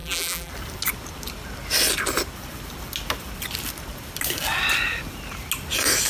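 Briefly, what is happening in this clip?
Hand-peeling and eating scaly snake fruit: sharp clicks and crackly snaps of the scaly skin being broken and pulled off, with bites and chewing, in irregular short bursts.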